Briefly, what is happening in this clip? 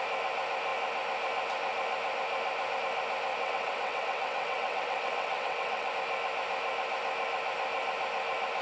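Onboard sound system of a Lionel LionChief RS3 diesel model locomotive, playing a steady diesel idling loop through its small speaker while the model stands still.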